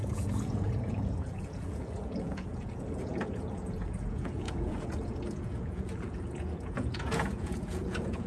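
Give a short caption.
Engine coolant pouring out of a Jeep Grand Cherokee WK2's disconnected lower radiator hose as the cooling system drains, a steady splashing trickle with a few light knocks.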